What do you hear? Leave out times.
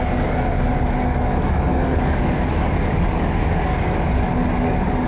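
Steady rumble of wind on an action camera's microphone from a bicycle riding along a paved promenade, with faint steady hums underneath.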